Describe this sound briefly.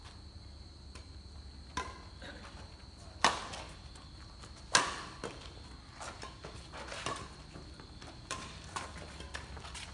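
Badminton rackets striking a shuttlecock in a rally.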